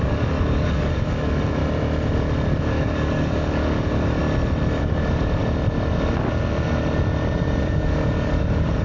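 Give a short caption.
Yamaha Grizzly 660 ATV's single-cylinder four-stroke engine running steadily at cruising speed while riding, with a constant drone and no change in revs.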